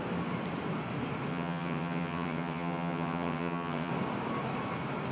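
Steady road traffic noise: an even hum of passing and idling vehicles, with no single event standing out.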